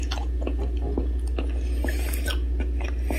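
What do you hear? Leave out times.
A person chewing cooked potato slices close to the microphone: small wet clicks and crackles of the mouth, over a steady low hum. The potato is soft and tender.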